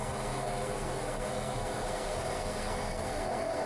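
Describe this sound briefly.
Robust wood lathe running with a steady motor hum while a hand-held turning tool cuts the spinning wooden spatula blank.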